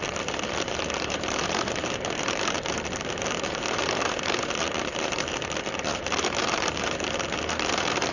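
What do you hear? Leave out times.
A motorcycle riding along a dirt road, heard from a camera mounted on the bike: a steady, unbroken rush of engine, tyre and wind noise.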